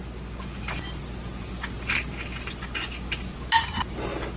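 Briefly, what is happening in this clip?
Scattered clinks, knocks and short scrapes of kitchen utensils against a pan and ceramic dishes as a braised tofu dish is served into a bowl and set down. A steady low hum runs underneath.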